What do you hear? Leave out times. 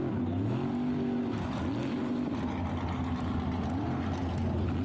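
Mud racing truck engines revving hard through a mud pit, the pitch rising and falling again and again with throttle and wheel spin.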